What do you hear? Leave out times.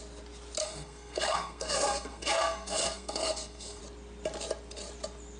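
A spoon scraping and knocking inside a metal pot, scooping thick cocada (coconut candy) out onto a board in a run of irregular scrapes.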